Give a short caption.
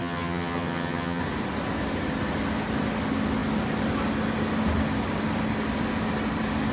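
Hydraulic horizontal baler running: a steady machine hum with a few held tones, no distinct strokes or impacts.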